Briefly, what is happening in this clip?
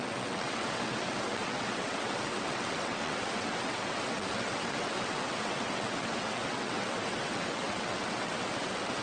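Woodland stream tumbling over a rocky cascade: a steady, loud rush of falling water.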